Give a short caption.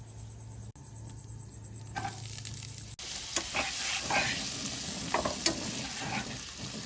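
Chopped onion frying in oil in a nonstick pan, sizzling while a spatula stirs and scrapes it with frequent clicks and taps.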